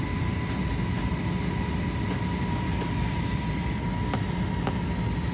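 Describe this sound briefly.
Airliner cabin noise on the approach to landing: a steady deep rumble of the jet engines and rushing air, heard from inside the cabin, with a thin whine that slowly drops in pitch.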